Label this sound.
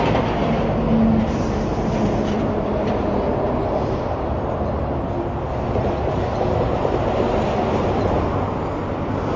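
heavy traffic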